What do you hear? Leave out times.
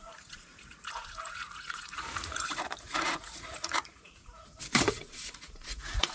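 Diesel dribbling from an opened tractor fuel filter housing into a plastic catch container, with irregular clicks and knocks as the filter housing is unscrewed and handled.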